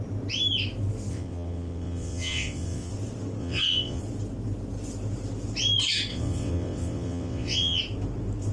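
A bird chirping now and then: short arching chirps spaced a second or more apart, the sharpest and loudest a little past three seconds in.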